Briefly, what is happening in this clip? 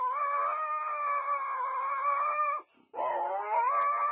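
Husky howling.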